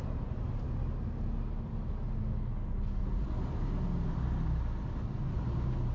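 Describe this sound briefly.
Mercedes-Benz Actros truck's diesel engine running while the truck drives, a steady low rumble with road noise, heard from inside the cab.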